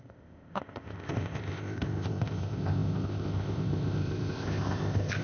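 A steady low engine hum that comes in about a second in and holds, with scattered clicks and rattles over it.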